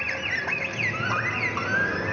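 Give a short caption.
Đàn nhị, the Vietnamese two-string bowed fiddle, played with quick sliding glides that rise and fall in pitch, one note sweeping into the next.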